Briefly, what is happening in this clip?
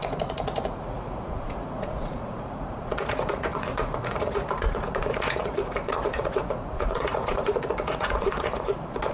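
Steady fast typing on a stock, unlubricated electro-capacitive (Topre-style) keyboard: a dense run of soft key presses.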